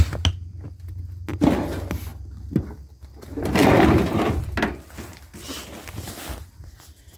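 Irregular crunching and rustling of footsteps through dry leaves, brush and debris, with a few sharp clicks and the loudest crunch about three and a half seconds in.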